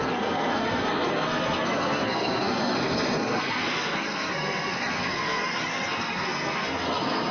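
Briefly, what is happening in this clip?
F/A-18 jet engines running on a carrier flight deck: a steady rushing noise with a faint high turbine whine that glides slowly up and down.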